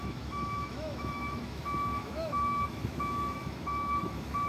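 A cargo truck's reversing alarm beeps steadily, about three beeps every two seconds, as the truck backs onto a landing-craft ferry ramp. Diesel engine rumble runs beneath it.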